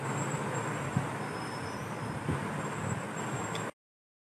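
Steady background rumble and hiss with two light clicks of a metal spoon against a glass mixing bowl as red chili powder is tipped into the batter; the sound cuts out abruptly near the end.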